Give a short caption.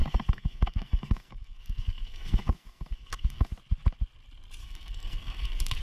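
Mountain bike descending a rough dirt trail: the bike rattles and clatters over rocks and ruts in dense, irregular knocks, with wind buffeting the microphone in a heavy low rumble.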